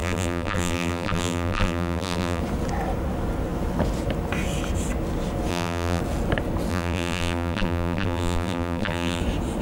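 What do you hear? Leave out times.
Chalk tapping and scratching on a blackboard as numbers are written.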